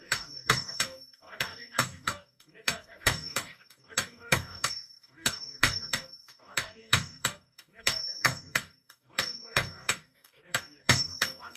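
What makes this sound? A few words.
blacksmith hammering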